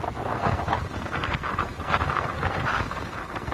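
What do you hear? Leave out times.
Steady noise of a vehicle moving along, with wind rushing over the microphone.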